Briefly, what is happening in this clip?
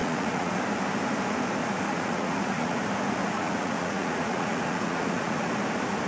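High-speed fan running flat out, blowing air through a water-to-air radiator.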